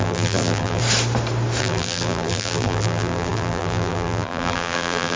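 Gloved hands pressing the plastic engine cover of an Infiniti Q50 back onto its mounts: a string of short soft scuffs and knocks over a steady low hum. Near the end the hum stops and a steady hiss takes over.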